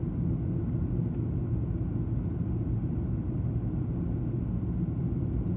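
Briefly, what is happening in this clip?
Steady low rumble inside the cabin of a Boeing 737-900ER airliner in flight on approach: engine and airflow noise, unchanging throughout.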